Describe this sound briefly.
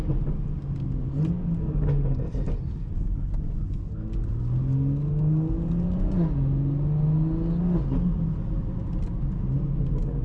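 BMW 440i's turbocharged B58 straight-six, stage 2 tuned with a catless downpipe and resonator delete, accelerating hard. The engine note climbs and drops back at the upshifts in two runs.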